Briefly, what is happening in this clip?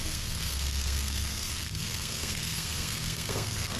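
Vegetables sizzling as they are stir-fried in a wok over a gas flame, with wooden chopsticks stirring them and clicking against the wok.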